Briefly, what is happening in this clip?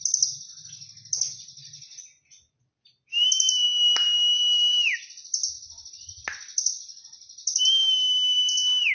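Caged blue nuthatch (rambatan doraemon) singing.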